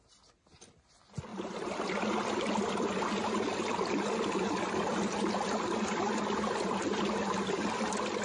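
Running water, starting suddenly about a second in and stopping near the end, with a steady low hum beneath the splashing.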